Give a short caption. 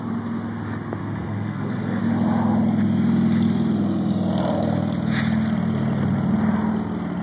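An engine running steadily at an even pitch.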